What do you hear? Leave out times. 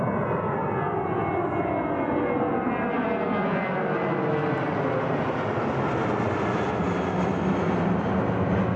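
Twin turbofan engines of an Airbus A320-family airliner at climb thrust as it passes overhead after takeoff.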